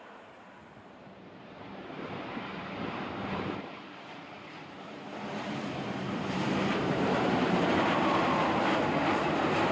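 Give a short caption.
Boeing 787 Dreamliner's jet engines on landing: the noise of the airliner on final approach builds to its loudest as it passes close.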